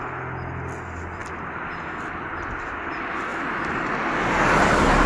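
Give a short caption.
Cars passing on a road.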